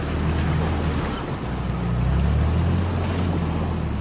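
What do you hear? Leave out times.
Toyota Tacoma pickup driving through a shallow creek: engine running at low speed while water splashes and sloshes around the tyres.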